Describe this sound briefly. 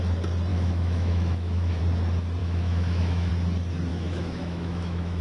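A steady low hum, unchanging throughout, with a faint noisy background that may include distant voices.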